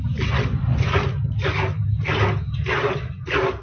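Milk squirting in jets into a plastic bucket as a desi cow is hand-milked, a rhythmic squirt about twice a second.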